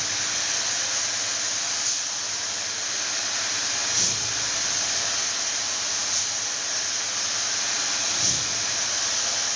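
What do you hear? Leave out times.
Hose-fed paint spray gun hissing steadily as it sprays finish onto a wooden door, starting suddenly.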